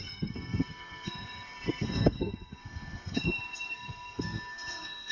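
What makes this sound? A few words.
bell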